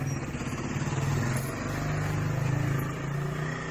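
An engine running with a low, steady hum that fades near the end.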